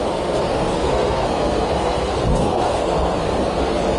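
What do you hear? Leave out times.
Summer storm over open marshland: strong wind gusts rumble on the microphone.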